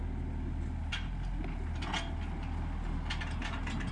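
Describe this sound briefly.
Komatsu PC30 mini excavator's diesel engine running steadily as it digs.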